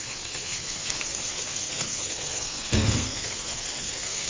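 Curry spice paste sizzling steadily in hot oil in a pan, with faint crackles, frying until the paste is cooked through. A single dull thump comes about three seconds in.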